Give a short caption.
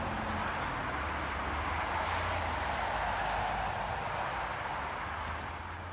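Road traffic.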